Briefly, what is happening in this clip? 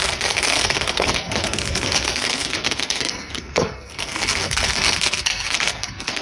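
Diwali aerial 'shots' fireworks going off in quick succession: dense crackling made of many sharp pops over a steady hiss.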